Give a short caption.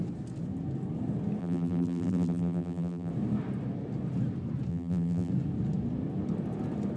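BMW E46 328i's straight-six engine heard from inside the cabin, revving up and falling back again and again as the car is drifted on snow.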